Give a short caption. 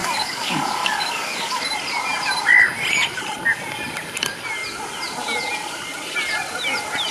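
Birds calling in the bush: many short chirps and calls overlapping throughout.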